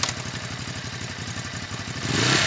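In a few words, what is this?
motorcycle exhaust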